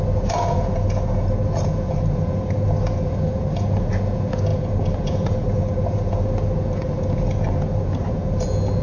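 Small clicks and taps of hands fitting plastic wiring connectors and an aluminium controller box onto an electric bike frame, with one sharper click about half a second in. A steady hum runs underneath.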